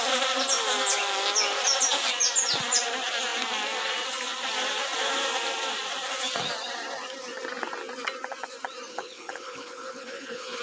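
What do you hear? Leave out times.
Bees buzzing in flight around the entrance of a limão (Lestrimelitta) robber-bee nest, where honeybees and mandaçaia bees are robbing it.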